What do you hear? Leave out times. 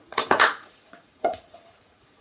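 A can of Grizzly long cut dipping tobacco being packed by flicking the wrist, each flick snapping the can against the finger. There are about a dozen sharp snaps at uneven spacing.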